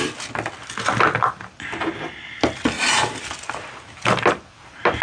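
Chopped onion being scraped up off a wooden cutting board with the flat of a knife blade and slid into a dish, with a sharp click at the start, a scrape after it, and scattered light knocks of the blade on the board and dish.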